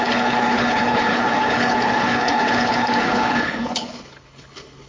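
Drill press running with a 1/2 inch Forstner bit boring a shallow hole into an ABS plastic vise jaw, a steady hum with several held tones. It stops about four seconds in with a click, leaving a faint low hum.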